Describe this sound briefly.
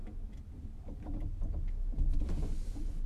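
Scattered small metal clicks and taps as washers and nuts are fitted by hand onto the ammeter's terminal posts.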